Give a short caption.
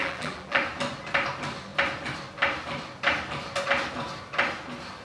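Hydraulic floor jack being pumped to lift the front of a lowered pickup.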